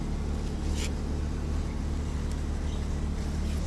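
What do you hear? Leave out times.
Steady low hum.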